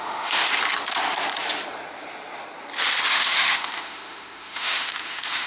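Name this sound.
rustling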